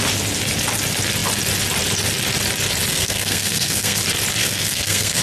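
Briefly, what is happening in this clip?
Food frying in hot fat: a steady sizzle that starts suddenly, swells.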